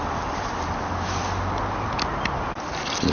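Outdoor garden ambience: a steady background hiss with a faint low hum, a couple of light ticks, and a few soft knocks and rustles near the end from the person walking with the camera.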